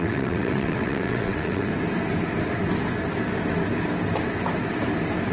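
Steady low mechanical drone, with two light clicks about four seconds in.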